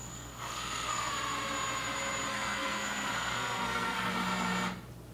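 DeWalt cordless drill/driver driving a screw through a door hinge into wood: a steady motor whine lasting about four seconds, its pitch dropping a little, then stopping suddenly.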